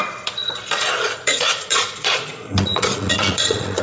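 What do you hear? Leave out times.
Steel ladle stirring and scraping rice roasting in ghee inside a steel pressure cooker.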